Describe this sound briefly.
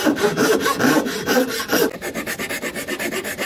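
A steel chisel paring hardwood in separate scraping strokes, with a pause between groups of strokes.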